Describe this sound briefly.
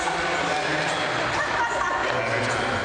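Crowd of guests talking and laughing over one another, with a few dull thumps.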